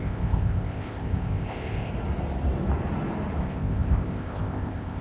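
Street traffic on the road alongside: a steady low rumble of cars, swelling briefly about halfway through as a vehicle goes by.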